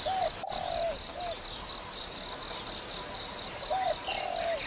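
Bird calls: short, low, hooked cooing notes and low rolling phrases repeat every few seconds, with high, thin trills and a steady insect-like pulsing chirp about four times a second.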